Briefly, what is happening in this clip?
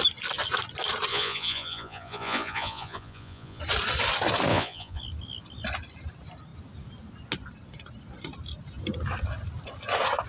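Insects buzzing in a steady high-pitched drone.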